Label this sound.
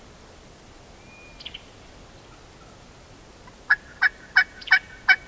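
turkey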